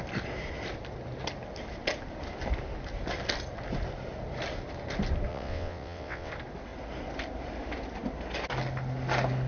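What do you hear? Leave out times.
Footsteps crunching and scuffing on a grit- and debris-covered concrete walkway, with a low rumble underneath.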